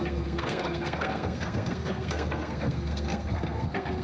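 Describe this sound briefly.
Hitachi hydraulic excavator's diesel engine running steadily under load, with scattered knocks and rattles of soil and clods falling into a steel dump truck bed as the bucket tips its load.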